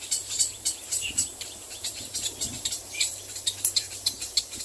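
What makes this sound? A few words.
clicks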